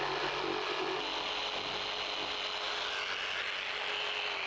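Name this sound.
jigsaw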